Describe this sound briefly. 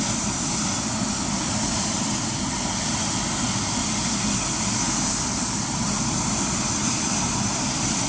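Turbine helicopter running on the ground with its rotor turning: a loud, steady high whine over rushing rotor noise.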